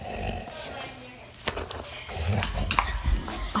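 A dog growling in play while tugging hard on a toy in a tug-of-war, with a few knocks and bumps from the tussle.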